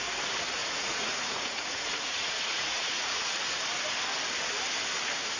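Maltese ground fireworks (nar tal-art) burning: the fountain jets of a pyrotechnic wheel giving a loud, steady hiss.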